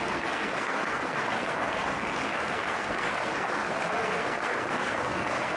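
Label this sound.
audience applause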